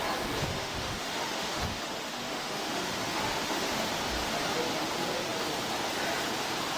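Steady rushing of sea surf with faint voices of people talking, and a couple of low wind bumps on the microphone about a half and one and a half seconds in.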